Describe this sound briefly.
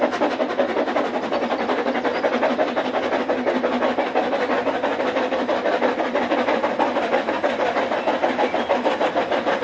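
Steam exhaust beats of the Ffestiniog Railway's double Fairlie locomotive Merddin Emrys.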